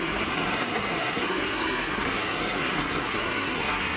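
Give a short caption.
Boeing 737's twin jet engines running at taxi power as the airliner taxis in to its parking stand.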